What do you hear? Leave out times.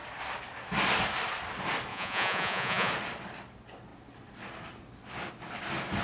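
A wooden rocking horse being pushed about on a hardwood floor, rocking and scraping in several uneven bursts with a few low knocks.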